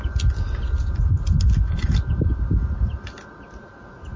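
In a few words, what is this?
microphone rumble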